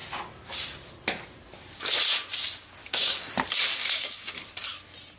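Scraping and rustling handling noises as a steel tape measure is pulled out and laid across gravelly dirt beside a concrete edge, with a few short bursts and a soft knock in the middle.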